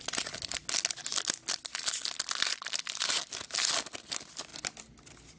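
Foil wrapper of an Upper Deck hockey card pack being torn open and crinkled by hand: a dense crackle that runs for about five seconds and dies away about a second before the end.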